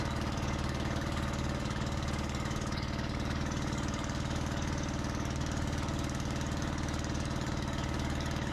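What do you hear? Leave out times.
Engine of an outrigger motor boat (bangka) running steadily at constant speed, a loud even drone that does not change pitch.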